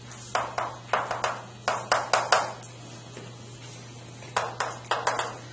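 Chalk tapping and scraping on a chalkboard while writing: a quick run of short, sharp strokes, a pause of about a second and a half, then another run near the end.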